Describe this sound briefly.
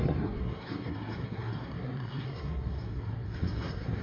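Road traffic crossing a bridge, engines and tyres rumbling.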